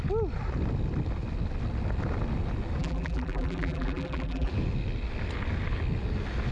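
Wind buffeting the microphone of a mountain biker's camera while he rides a dirt trail, a dense steady rush. A short pitched sound rises and falls once, under half a second in.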